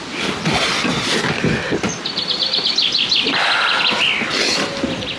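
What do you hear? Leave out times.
Steel brick trowel tapping and scraping against concrete blocks and mortar as a block is bedded, a scatter of sharp knocks.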